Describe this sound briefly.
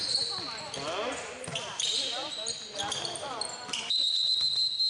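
Basketball game sounds on a hardwood court: a ball bouncing, with players' voices and shouts echoing in a large hall.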